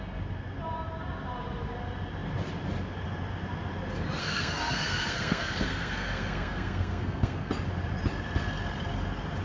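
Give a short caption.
Class 180 Adelante diesel multiple unit, with its underfloor Cummins diesel engines, pulling into a station under a trainshed roof and slowing to a stop. A steady low engine hum runs under wheel clicks over the rail joints, and a high hiss from the brakes comes and goes in long stretches.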